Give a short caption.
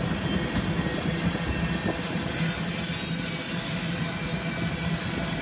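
Freight train of tank cars rolling past, a steady rumble of wheels on the rails.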